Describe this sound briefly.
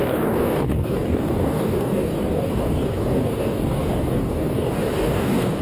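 Freefall airflow buffeting the camera's microphone: a loud, steady rush of wind noise.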